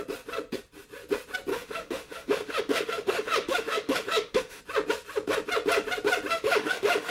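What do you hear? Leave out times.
Small hacksaw cutting through thin MDF board with quick back-and-forth strokes. It saws in four spells with brief pauses between them, and the last spell is the longest and loudest.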